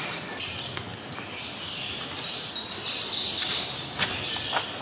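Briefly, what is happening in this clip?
Woodland insects keep up a steady, high-pitched buzzing trill.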